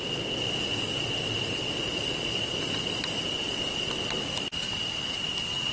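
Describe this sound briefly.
A steady, unbroken high-pitched insect trill, typical of crickets, runs throughout.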